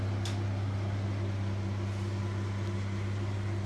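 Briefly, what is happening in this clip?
Toyota Land Cruiser 80-series engine idling with a steady, even hum.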